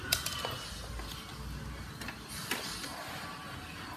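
A few light clicks and knocks over a low rumble: handling noise from a phone being moved about.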